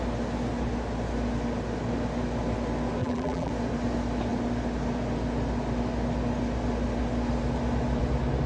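Steady hiss of light rain and wet-road traffic with a constant low mechanical hum underneath; a car approaches on the wet road near the end, bringing a rising rumble.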